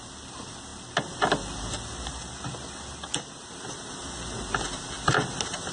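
Screwdriver turning out a screw in a TV chassis: a few separate light clicks and ticks of the tip on the screw head and metal, one sharper click about halfway and a small cluster of the loudest clicks near the end.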